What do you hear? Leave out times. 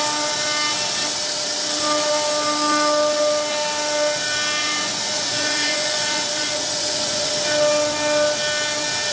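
CNC router spindle running and carving a wooden door panel.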